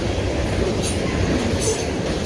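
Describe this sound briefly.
Norfolk Southern freight train of open-top hopper cars passing at close range: a steady rumble of steel wheels on rail.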